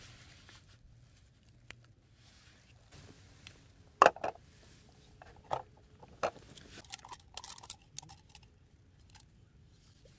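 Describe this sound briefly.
A paper drink carton crinkling as it is squeezed and handled over a metal camping pot. Later come a few sharp clicks and knocks of gear being handled.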